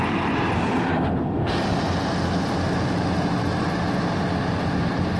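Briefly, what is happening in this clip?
Yanmar AW70 rice combine harvester running steadily and loud, its diesel engine and machinery under load as it cuts and threshes lodged, fallen rice.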